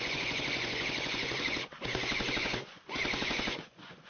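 Airsoft rifle firing loudly on full auto: one burst of nearly two seconds, then two shorter bursts.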